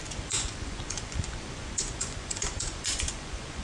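Computer keyboard being typed on: about a dozen separate key clicks at an uneven pace, as a short command is keyed in.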